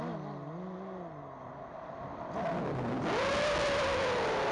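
FPV racing quadcopter's motors, heard through the onboard camera: the whine sits low and wavering with the throttle pulled back, then climbs about three seconds in to a steady high whine as the drone speeds up.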